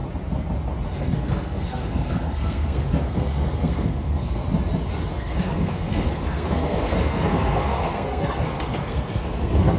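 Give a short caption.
Passenger train running, the noise of its wheels on the track heard through an open coach door.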